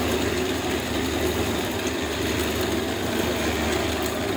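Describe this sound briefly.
An engine running steadily at an even speed, a constant low hum that does not change.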